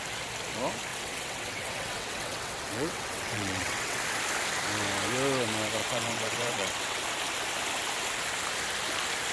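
A shallow stream running over rocks, heard as a steady rush of water, with a few short voices over it.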